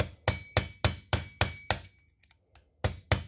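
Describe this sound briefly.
Hammer tapping a Husqvarna 350 chainsaw's clutch to tighten it onto the crankshaft, with the piston held by a rope in the cylinder.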